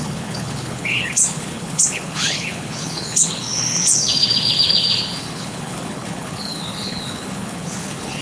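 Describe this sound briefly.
Birds chirping.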